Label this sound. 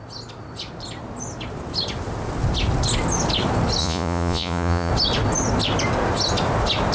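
birds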